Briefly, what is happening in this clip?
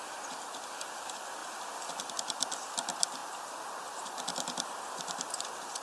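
Great tit pecking and tapping at seed in a bird feeder.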